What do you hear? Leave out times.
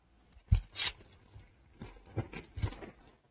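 Hockey trading cards and a foil pack wrapper handled by gloved hands.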